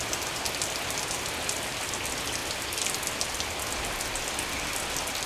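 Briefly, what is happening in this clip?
Steady rain.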